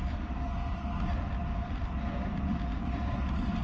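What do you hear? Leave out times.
Wind buffeting the handlebar-mounted action camera's microphone, with tyre noise from a carbon-wheeled road bike rolling fast on asphalt at about 35–40 km/h. It is a steady, loud rush with a faint constant hum above it.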